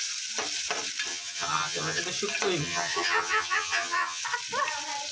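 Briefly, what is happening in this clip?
Onions and spices frying in oil in an aluminium pot, sizzling steadily while a steel ladle stirs and scrapes against the pot with short irregular scrapes and knocks: the tempering stage of a sambar.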